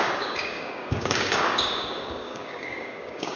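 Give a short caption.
A squash rally on a glass court.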